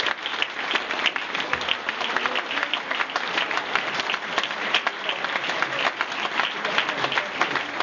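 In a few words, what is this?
applause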